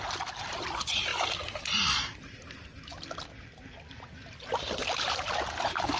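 Shallow muddy water splashing and sloshing as hands grab at a carp, in uneven bursts. It eases off in the middle, then louder splashing returns about four and a half seconds in.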